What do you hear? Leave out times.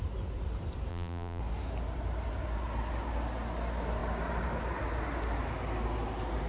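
City street traffic: a steady low rumble.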